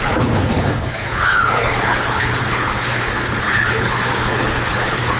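Ride station ambience: a steady low hum under faint voices of people nearby. There is a single knock about half a second in and a lighter click about two and a half seconds in.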